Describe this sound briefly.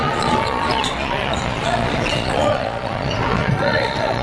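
Live basketball game sound in a large echoing gym: a ball bouncing on the hardwood court.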